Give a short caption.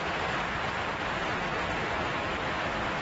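Steady rain from a thunderstorm falling as a faint, even hiss, with a few scattered drop ticks.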